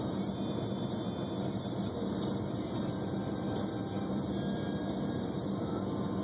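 Steady engine and tyre noise heard inside a moving car's cabin, on a road with snow and slush.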